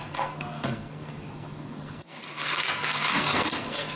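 Sheet of paper being crumpled into a ball by hand, a dense irregular crackling that starts a little past halfway. Before it there are only a few faint clicks over a low room hum.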